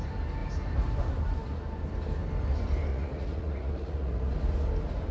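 Ocean Express funicular train running downhill, heard from inside the carriage as a steady low rumble.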